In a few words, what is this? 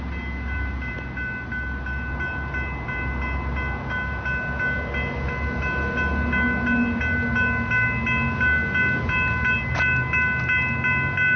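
crossing bell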